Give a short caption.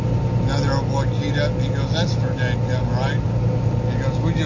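Steady low drone of a semi truck's engine and road noise inside the cab while driving on the highway, with a person's voice talking on and off over it.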